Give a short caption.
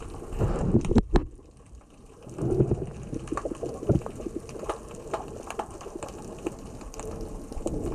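Underwater sound of small rocks rolling and knocking against each other across the sea floor as the current and tide move them: a continuous crackle of clicks over low rushes of moving water.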